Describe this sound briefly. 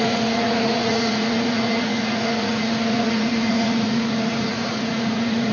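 A steady machine hum at one unchanging pitch over a constant background hiss.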